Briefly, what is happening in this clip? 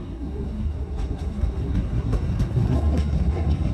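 Staten Island Railway subway train moving along the station platform.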